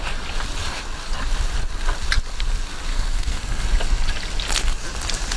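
Wind buffeting the microphone: a heavy, gusting low rumble, with a few faint scattered clicks over it.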